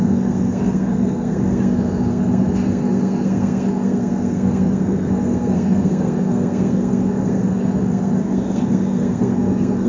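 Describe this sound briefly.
Steady low background hum.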